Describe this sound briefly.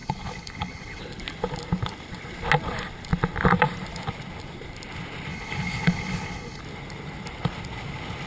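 Water slapping and gurgling against the hulls of a Hobie Cat catamaran under sail, with several sharp knocks.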